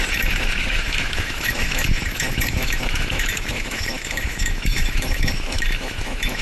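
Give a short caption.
Mountain bike rattling and clattering as it rides fast over a bumpy dirt trail, with dense small clicks from the chain and bike parts and a few heavier thumps from bumps.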